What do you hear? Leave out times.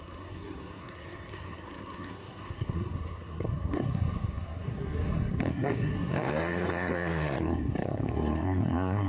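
Dirt bike engine revving hard on a steep hill climb, its pitch rising and falling with the throttle.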